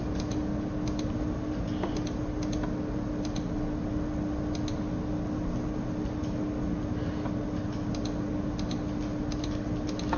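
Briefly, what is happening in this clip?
Computer keyboard keys and mouse buttons clicking sparsely, a few at a time in small clusters, over a faint steady hum.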